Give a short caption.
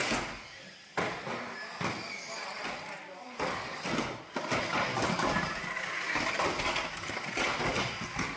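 Radio-controlled banger cars knocking into each other and the track's wooden boards, a few sharp knocks spread through, over a steady background of voices echoing in a hall.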